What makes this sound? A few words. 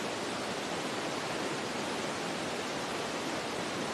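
hiss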